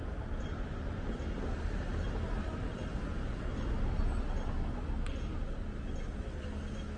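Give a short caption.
Busy city street ambience: a steady rumble of road traffic with vehicles passing, under a general background of pedestrians and city noise.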